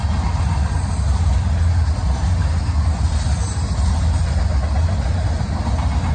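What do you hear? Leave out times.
Freight train cars (covered hoppers and tank cars) rolling past at a grade crossing: a steady, heavy rumble of steel wheels on the rails.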